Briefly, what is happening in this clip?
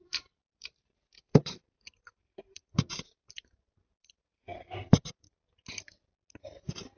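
Close-miked chewing of chow mein noodles.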